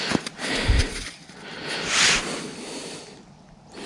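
A person breathing and sniffing close to the microphone, in a few short hissing surges, the strongest about two seconds in, with a low bump about a second in.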